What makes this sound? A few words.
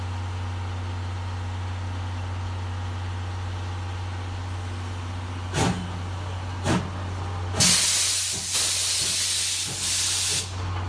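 steam locomotive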